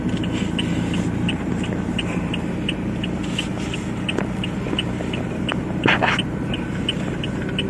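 Inside a car: a low steady rumble of the running car with a turn-signal indicator ticking evenly about twice a second, and one sharp loud click about six seconds in.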